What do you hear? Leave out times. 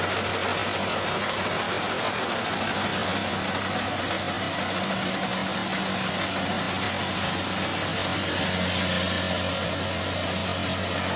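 Kubota DC-70 combine harvester running steadily as it cuts and threshes rice: a constant low engine hum under a dense rushing, rattling noise from the machine.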